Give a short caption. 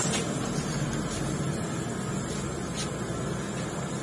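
A lathe running as it machines out the worn lever hole in a motorcycle clutch cover: a steady motor hum under the scrape of the cutting tool, with a few sharp clicks.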